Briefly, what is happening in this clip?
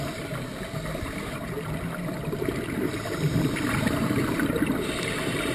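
Scuba regulator breathing heard underwater.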